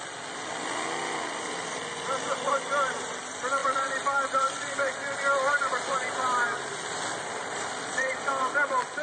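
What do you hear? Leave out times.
Several demolition derby cars' engines running and revving together in the arena, a steady loud din, with voices heard over it in short spells.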